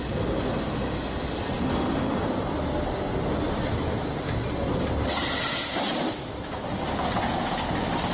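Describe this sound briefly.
Vessel spinning and beading machine running with a stainless steel drum in it: a steady mechanical running noise.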